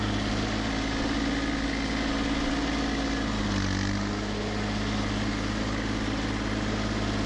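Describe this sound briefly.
Case 235 compact tractor's diesel engine running steadily, its note shifting in pitch a few times as it works.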